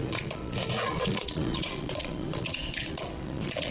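Handfuls of raw, washed goat intestine and lung dropped into an aluminium pressure cooker: irregular wet slaps and clicks of the pieces landing on the pot and on each other.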